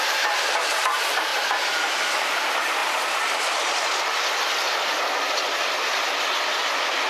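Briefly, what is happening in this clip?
A steam-hauled passenger train, LNER Thompson B1 class 4-6-0 No. 61306 Mayflower at the head of a rake of coaches, passing close by. It makes a loud, steady rolling of wheels on rails as the carriages go past.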